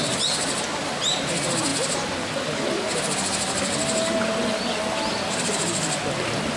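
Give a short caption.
Shallow mountain stream running steadily over rocks.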